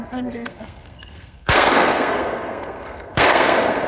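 Two shotgun shots about a second and a half apart, each loud and followed by a long echo fading away.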